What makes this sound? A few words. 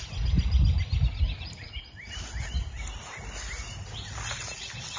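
bird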